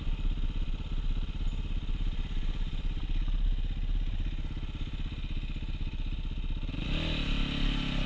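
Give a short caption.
Dirt bike engine heard from the rider's position.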